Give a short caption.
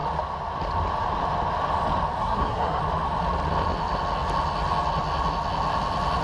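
Steady wind rush and road rumble on a camera mounted on a road bike rolling at speed over asphalt in a group of riders.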